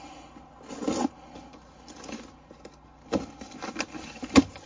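Folding pocket knife slicing the packing tape on a cardboard box, with cardboard scraping and rustling as the box is handled. A cluster of sharp clicks and cracks comes in the last two seconds, the loudest near the end.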